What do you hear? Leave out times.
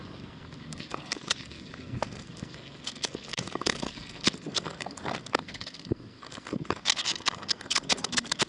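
Rapid, irregular knocks and clicks of carpentry work on a wooden shed frame and its plywood sheathing, bunching into dense clusters now and then.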